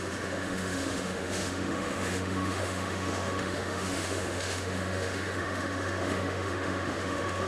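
Atlas 80V brushless cordless self-propelled lawn mower running while cutting grass: a steady electric-motor hum with a thin high whine. Near the end the whine stops and the hum drops away as the blade control is released.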